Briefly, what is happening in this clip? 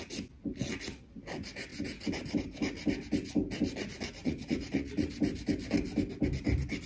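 Hand nail file rubbing back and forth across a fingernail in short, quick, scratchy strokes.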